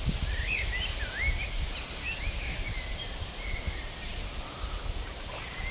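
Wind buffeting the microphone in a gusty low rumble, with birds singing in quick rising and falling chirps throughout.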